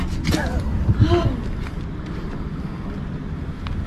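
A person's brief, faint voice sounds in the first second and a half, then a steady low rumble with a couple of faint clicks near the end.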